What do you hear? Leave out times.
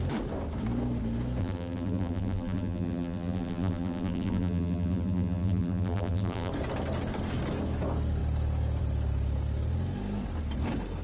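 Škoda 440 Spartak's four-cylinder engine heard from inside the cabin while driving, running with a steady note.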